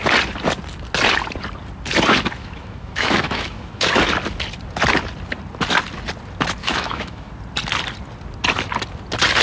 Sound effects > Human sounds and actions
Ice-Swamp Walk
Foley of footsteps through ice water/sludge. Could double up as swamp walking audio.
Feet, Foot, footsteps, Rain, sludge, snow, steps, swamp, walk, walking, Wet, winter